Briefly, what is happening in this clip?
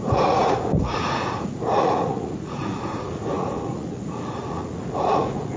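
A man breathing hard, winded from sets of push-ups.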